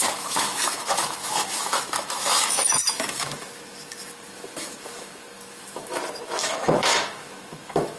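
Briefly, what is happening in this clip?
Handling a new ignition lock cylinder and its metal keys out of a cardboard parts box.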